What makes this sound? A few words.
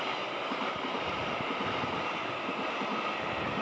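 passenger train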